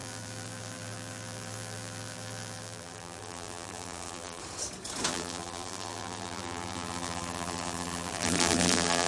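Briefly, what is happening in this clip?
Jo Beau B37-110 stump grinder's engine running steadily.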